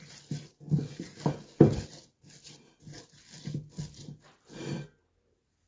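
Hands kneading a soft risen yeast dough mixed with tuna and herbs: irregular rubbing and pulling noises that cut off abruptly about four and a half seconds in.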